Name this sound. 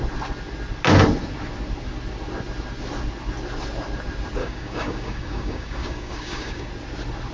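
cough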